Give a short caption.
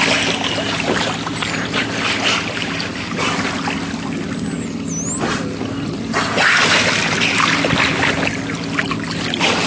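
Water rushing and splashing along the hull of a boat under way, over a steady low engine hum.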